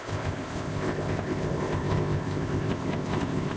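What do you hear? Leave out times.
Arctic Cat M1000 snowmobile's two-stroke twin engine idling steadily.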